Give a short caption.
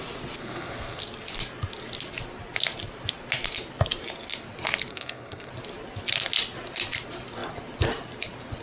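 Kitchen handling sounds.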